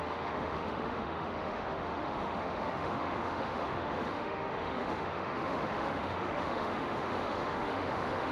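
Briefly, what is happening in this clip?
Yamaha Ray ZR scooter on the move: a steady rush of wind and road noise with a low engine hum underneath.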